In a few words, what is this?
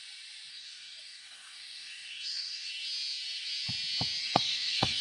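bamboo knocking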